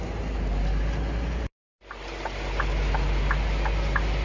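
Low, steady engine and road rumble heard inside a moving vehicle's cab on a wet road. The sound drops out completely for a moment about two seconds in, then returns with a regular light ticking about three times a second.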